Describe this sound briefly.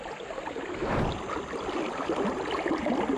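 Fast river current rushing steadily.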